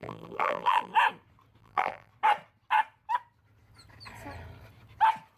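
Dog barking in short, sharp barks, about ten in quick groups, with a breathy stretch of panting about four seconds in.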